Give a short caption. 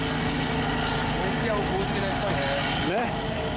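A heavy vehicle engine idling steadily, with a low, unchanging hum.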